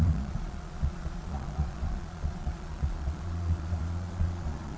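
Low steady hum with soft, irregular low thumps.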